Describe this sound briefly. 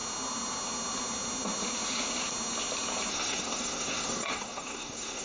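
A steady mechanical hum with a thin high whine, broken by a few sharp clicks or knocks; after two of them the sound drops away briefly.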